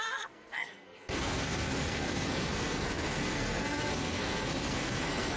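A cut to the loud, steady running noise of a city bus heard from inside, starting abruptly about half a second in. Before it, a brief faint wavering tone.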